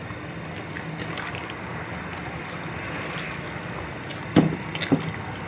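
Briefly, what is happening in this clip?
Wet slime studded with foam beads being kneaded and lifted by hand in a glass dish of blue liquid detergent activator: soft squelching and sloshing.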